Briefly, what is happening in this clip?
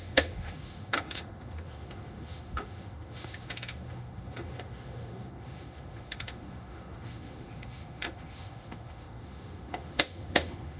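Click-type torque wrench tightening wheel lug nuts.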